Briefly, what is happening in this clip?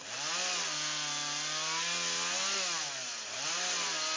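Two-stroke Husqvarna chainsaw, fixed in a stand.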